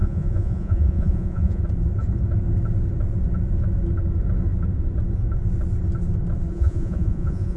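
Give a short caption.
A 44-tonne truck driving on an icy road: steady low engine and road rumble.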